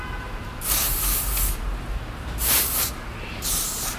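Aerosol hairspray can spraying in three separate bursts: a longer one of about a second, then two shorter ones, the last near the end.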